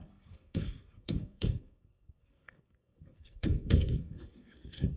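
A series of short, sharp taps and knocks: three spaced ones in the first two seconds, then after a quiet pause of about a second a quicker cluster of them.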